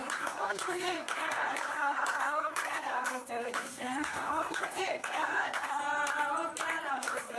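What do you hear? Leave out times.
A group of women singing a Pahari Krishna bhajan in kirtan style to steady, rhythmic hand clapping.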